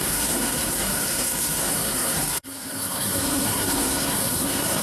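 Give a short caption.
CNC horizontal boring mill rough-milling a titanium bar with a face-milling cutter under coolant spray: a steady machining noise with a constant whine.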